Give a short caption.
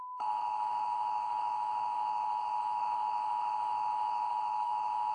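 Broadcast line-up tone heard with colour bars: one steady pure tone.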